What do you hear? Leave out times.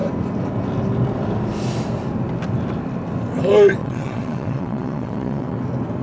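Steady low rumble of a car's engine and road noise heard from inside the cabin while driving.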